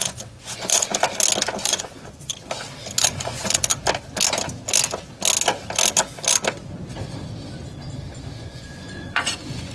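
Socket ratchet wrench clicking in quick, uneven runs as a nut on a truck battery is worked loose to remove the battery. The clicking stops about six and a half seconds in.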